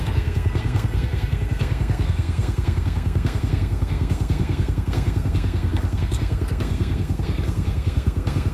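Race UTV's engine idling loudly, with a rapid, even pulsing beat that stays steady.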